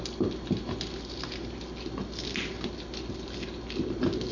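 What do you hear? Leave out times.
A Pembroke Welsh Corgi chewing and ripping meat off a raw buffalo rib bone: irregular crunching and clicking.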